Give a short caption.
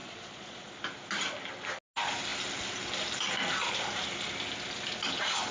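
Stuffed bitter gourds and masala sizzling in hot oil in a frying pan while a steel spatula scrapes, stirs and taps against the pan, with a dozen or so sharp scrapes and knocks over the sizzle; the masala is being fried together with the gourds.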